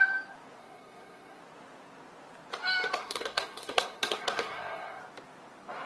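A short meow at the start, then another meow about two and a half seconds in, followed by a quick run of sharp clicks and taps lasting about two seconds, as a cat paws at a box-shaped cat coin bank toy.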